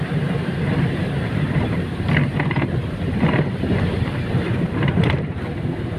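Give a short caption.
Engine and road noise heard from inside a moving vehicle in city traffic, a steady engine drone under a rushing haze.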